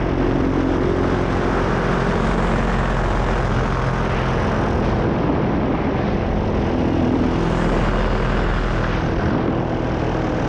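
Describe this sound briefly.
Paramotor engine and propeller running steadily in flight, a continuous motor drone.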